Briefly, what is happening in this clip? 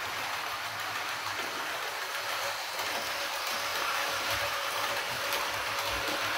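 Model Class 312 four-car electric multiple unit running on its track under DCC control.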